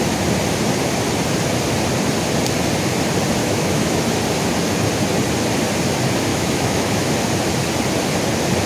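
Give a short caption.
Steady rushing of a fast, rocky river.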